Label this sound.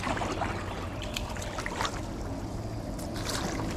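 kayak paddle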